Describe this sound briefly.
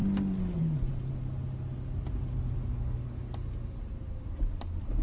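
A BMW Z4 coupé going by on a soaked track, its engine note rising under a loud hiss of tyre spray.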